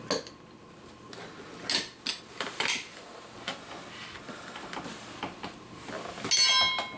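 Scattered knocks and scuffs as a prosthetic foot in its foam foot shell and protective sock is handled and fitted at the ankle. About six seconds in comes the loudest sound, a short metallic clatter that rings briefly.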